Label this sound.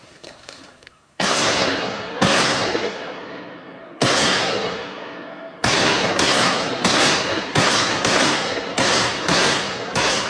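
rifle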